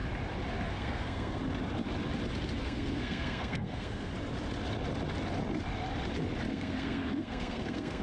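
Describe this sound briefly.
Off-road racing motorcycle engine revving up and down hard as the bike is ridden through the woods, the pitch rising and falling again and again, heard from a camera on the rider's helmet.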